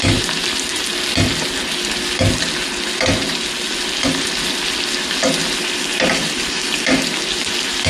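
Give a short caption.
Ribeye steak and melted butter sizzling steadily in a stainless steel frying pan while a metal spoon bastes it.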